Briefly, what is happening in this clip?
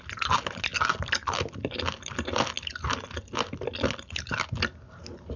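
Close-miked crunchy chewing of raw warty sea squirt.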